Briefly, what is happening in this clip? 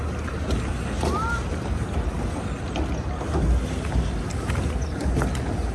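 Wind buffeting the microphone in gusts.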